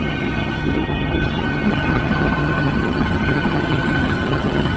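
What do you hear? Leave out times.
MEMU electric multiple unit train rolling slowly past the platform. Its wheels and running gear rumble steadily under a steady high whine.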